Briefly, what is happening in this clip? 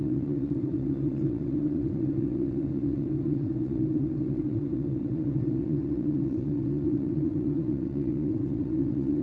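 Steady in-flight cabin noise of a Boeing 757-200 heard from a window seat: a deep, even rumble of engines and airflow that does not change.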